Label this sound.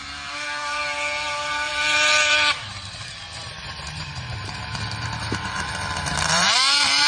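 snowmobile engine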